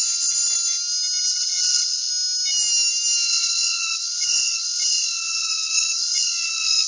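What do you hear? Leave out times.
Rotary engraving tool on a flexible shaft running at high speed while its bit engraves a perspex disc: a steady high-pitched whine whose pitch dips slightly now and then, with a scratchy grinding noise that comes and goes as the bit touches and lifts off the plastic.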